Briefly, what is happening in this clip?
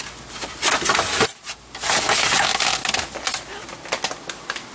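Kitchen dishes and cutlery being handled, clinking and knocking in several bursts of clatter with short pauses between.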